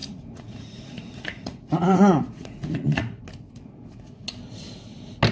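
Tarot cards being shuffled and handled, a run of soft clicks and snaps. A brief murmur of voice comes about one and a half seconds in.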